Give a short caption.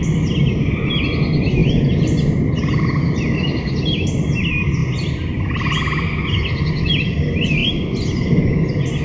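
Small birds chirping over and over with many short calls, over a steady high hum.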